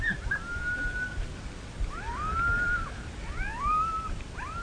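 Sled dogs whining while the team is held at a stop: a series of high, drawn-out whines, each rising quickly and then holding steady, with a few short yelps between them.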